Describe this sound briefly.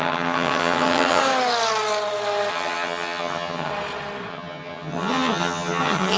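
Volvo S60 TC1 race cars with turbocharged 1.6-litre four-cylinder engines driving past.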